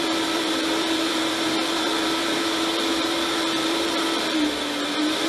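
Vitamix blender motor running steadily, blending a thick butternut squash cream filling, with its whine sagging briefly in pitch about five seconds in.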